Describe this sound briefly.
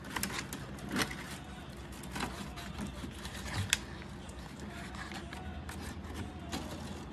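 Bundles of enamelled copper magnet-wire leads on a rewound electric-motor stator rustling and clicking as they are handled, with a few sharp ticks among them, over a steady low hum.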